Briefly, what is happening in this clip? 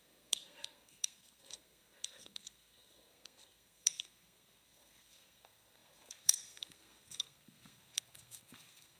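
Hands-on massage sounds: a string of sharp, irregular clicks and snaps.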